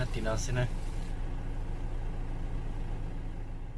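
Steady low rumble of a vehicle driving, heard from inside its cabin, easing off a little near the end.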